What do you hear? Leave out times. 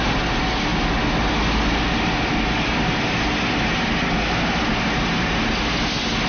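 John Deere 6920 tractor running steadily under load while driving an NC 200 trailed silage harvester, which chops grass and blows it up the spout into a trailer: a loud, unbroken mechanical din heard from inside the cab.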